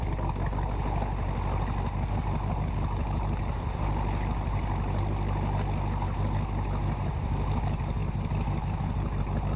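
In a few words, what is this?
motorboat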